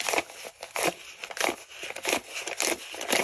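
Paper dollar bills being counted by hand, each bill flicked off the stack with a short crisp rustle, about three every two seconds.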